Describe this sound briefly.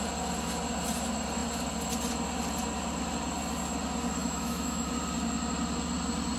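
Diesel locomotive 1326, an EMD F59PHI, running as it pushes the commuter train away from the platform.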